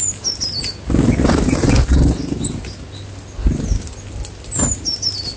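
Small wild birds at a winter feeding table: a high, thin call of several notes stepping down in pitch, heard twice, with faint scattered clicks. A louder rush of noise lasts about a second and a half, starting about a second in.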